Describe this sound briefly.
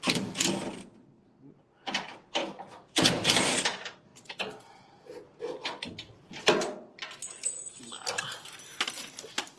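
Hand tools and metal parts clinking and knocking under a car while battery cables are unbolted from the frame, with a couple of louder clatters and scattered light ticks.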